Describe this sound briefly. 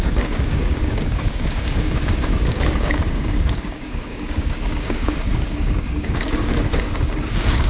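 Transition mountain bike descending rough dirt singletrack: wind rushing over the action camera's microphone, tyres rolling over dirt and leaves, and the bike's chain and suspension rattling with many small knocks.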